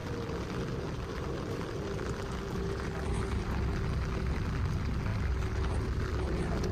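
Heavy rain falling, with a steady low rumble and a faint steady hum underneath.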